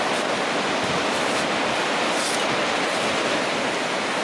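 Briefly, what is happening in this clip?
Steady wash of sea surf on the shore.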